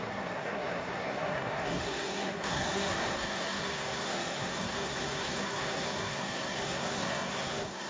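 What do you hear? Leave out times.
Rear-loading garbage truck's hydraulic system running, a steady mechanical hum with hiss that shifts several times as the rear loader works.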